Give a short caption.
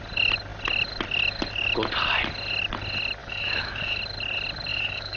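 Night ambience.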